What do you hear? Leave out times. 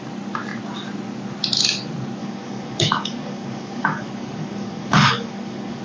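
A thin blade slicing through moulded kinetic sand, making short, crisp, irregularly spaced clicks and soft crunches as it cuts and touches the board.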